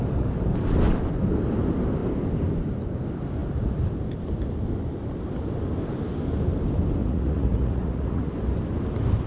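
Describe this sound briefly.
Ocean surf washing against a rock ledge, with wind buffeting the microphone, a steady rushing noise. A few short clicks stand out.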